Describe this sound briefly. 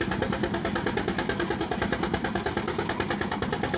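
Steam traction engine running hard under a Prony brake load, its exhaust beating in a rapid, even rhythm.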